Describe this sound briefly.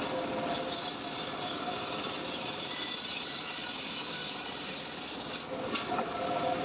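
Homemade bench circular saw ripping trembesi (rain tree) timber into boards.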